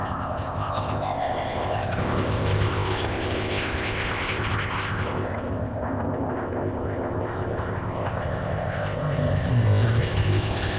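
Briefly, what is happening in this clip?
Hawker Fury's piston engine and propeller in flight, passing over several times.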